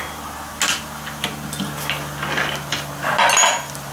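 Sharp metallic clicks and clinks of a steel chuck key working in the jaw screws of a four-jaw lathe chuck as two jaws are loosened, a few scattered clicks and then a louder clatter near the end.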